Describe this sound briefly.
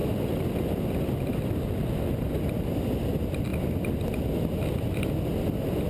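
Off-road race truck driving hard at speed: a loud, steady rumble of engine and rough dirt track.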